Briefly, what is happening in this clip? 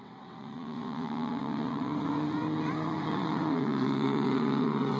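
A car's engine accelerating hard along a race track.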